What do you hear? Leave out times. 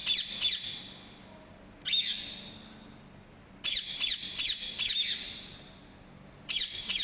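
Indian ringneck parakeets calling.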